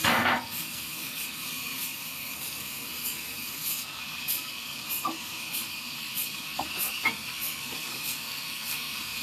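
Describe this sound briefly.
A heavy log knocking and thudding against the steel carriage of a horizontal trolley sawmill as it is rolled on and shifted into place.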